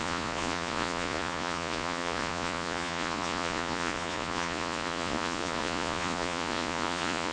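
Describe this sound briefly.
Flowing stream, a steady, unbroken rush of water.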